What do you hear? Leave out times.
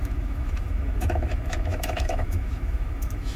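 Small precision screwdriver and tiny screws being worked into a smartphone's internal frame: faint, scattered light clicks and taps of metal on metal and plastic.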